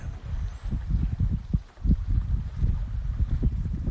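Wind noise on a phone's microphone, a low rumble rising and falling in gusts, dropping away briefly about two seconds in.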